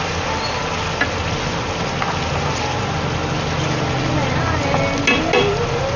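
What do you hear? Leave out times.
Minced garlic and shallots frying in a wok of hot cooking oil: a steady sizzle.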